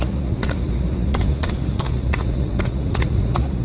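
Keys typed one at a time on a computer keyboard, about fifteen separate keystrokes at an uneven pace of three to four a second, over a faint low hum.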